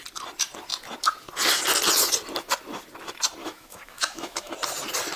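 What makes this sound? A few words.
chewing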